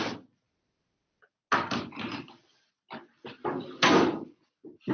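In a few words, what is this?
desk handling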